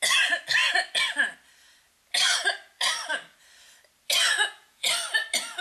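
A woman coughing in short fits: a quick run of three coughs, two single coughs, then another rapid run of coughs near the end.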